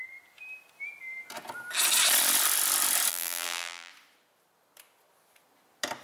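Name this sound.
impact wrench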